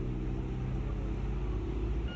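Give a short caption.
Heavy diesel road-construction machinery running.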